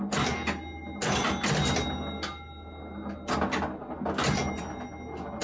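1962 Gottlieb Flipper Clown electromechanical pinball machine in play. It gives about seven sharp, irregular clacks as it scores, several of them leaving a ringing tone, over a faint low hum.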